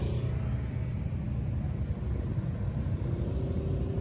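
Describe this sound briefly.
ATV engines running, their pitch rising and falling several times as they rev, over a constant low rumble.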